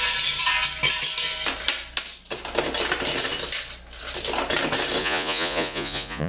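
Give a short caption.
Metal beer bottle caps dropped by the handful through the hole in the top of a glass-fronted wooden shadow box, clinking and rattling as they tumble onto the pile inside.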